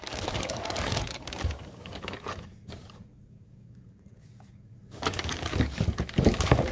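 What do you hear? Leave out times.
Cardboard box and packaging being handled in irregular bursts of rustling and scraping.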